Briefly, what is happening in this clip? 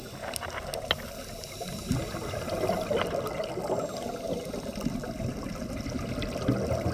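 Underwater sound of scuba divers' exhaled bubbles from their regulators, a dull, muffled bubbling that swells and fades in slow waves with each breath.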